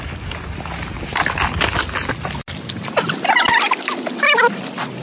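Two short, wavering animal calls, about a second apart, in the second half, over faint rustling.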